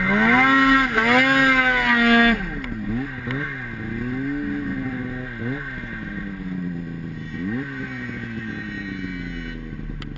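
Two-stroke Ski-Doo snowmobile engine revving hard for about three seconds, then the throttle is cut abruptly. It runs on at a lower pitch with several short blips of throttle, and revs up again near the end.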